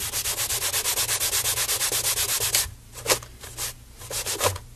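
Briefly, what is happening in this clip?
A dark cloth rubbing back and forth over a brown leather tassel loafer in steady buffing strokes, broken by several brief pauses.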